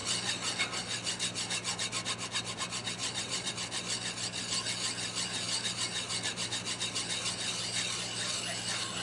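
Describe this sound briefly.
Hand file rasping back and forth over the steel neck of a 22 oz Bostitch claw hammer in quick, even strokes, filing out dents and nicks.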